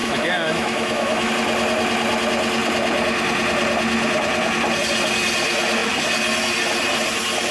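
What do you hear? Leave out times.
Belt-driven circular sawmill running: a steady hum and whine from the spinning saw blade and drive belts.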